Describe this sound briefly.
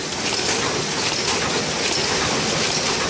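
Paper cup forming machine (AHD-50) running at production speed: a steady, dense mechanical clatter of rapid ticks and knocks.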